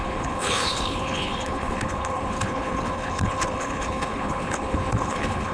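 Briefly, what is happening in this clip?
Scattered sharp computer-mouse clicks.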